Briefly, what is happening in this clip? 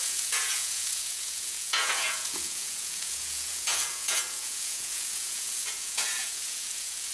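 Chopped red bell and poblano peppers sizzling in oil on a hot steel Blackstone flat-top griddle, with a metal spatula scraping and clacking against the griddle surface several times as the peppers are stirred.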